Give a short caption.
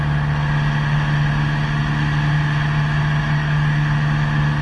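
Cessna 172's piston engine and propeller in flight, heard from inside the cabin: a loud, steady drone that holds the same pitch and level throughout.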